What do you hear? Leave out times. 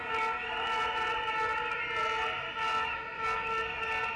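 A crowd of marchers blowing many plastic horns at once, vuvuzela style: a loud, dense chorus of overlapping held notes at several pitches, with scattered sharp clacks over it.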